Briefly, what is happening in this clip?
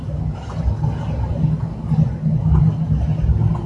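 Air buffeting the microphone: a loud, uneven low rumble that runs on without a break, with a few faint knocks.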